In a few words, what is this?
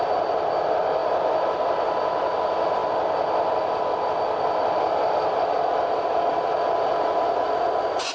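train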